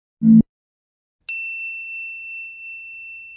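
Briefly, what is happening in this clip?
A single bell-like ding.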